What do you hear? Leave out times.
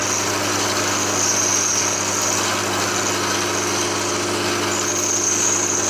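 Milling machine running steadily, its cutter taking a full-depth cleanup pass along a slot in a steel bar under coolant, with a steady motor hum.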